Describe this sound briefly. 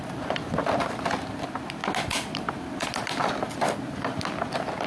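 Plastic packaging tray and cardboard box being handled as a neckband headset and its cable are lifted out.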